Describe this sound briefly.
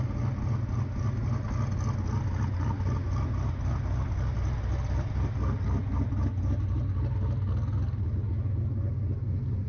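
Modified Jeep Wrangler engine running at low, steady crawling speed as the Jeep climbs over sandstone rock ledges.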